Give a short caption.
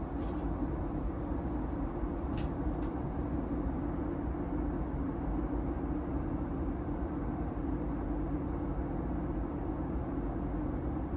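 Steady cabin noise inside a Boeing 737-900 in flight: the drone of its CFM56 turbofans and the rush of air past the fuselage, with a strong low hum.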